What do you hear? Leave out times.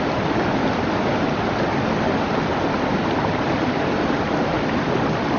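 Stream water flowing and rushing in a steady wash.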